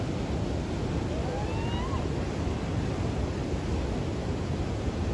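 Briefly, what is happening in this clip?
Steady roar of Niagara Falls and its river rapids: an even, unbroken rush of water.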